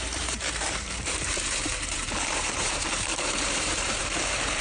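Maggi instant-noodle packets being slit open with knives and torn, with the plastic wrappers crinkling and dry noodle blocks crunching and rattling into an aluminium pot: a dense crackle of many small clicks.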